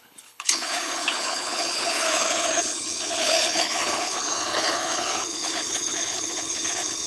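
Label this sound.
gas torch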